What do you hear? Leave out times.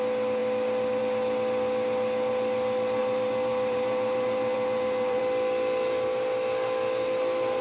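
Vacuum cleaner switched on.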